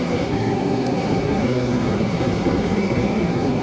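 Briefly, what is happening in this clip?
A motor running steadily with an even, unchanging hum.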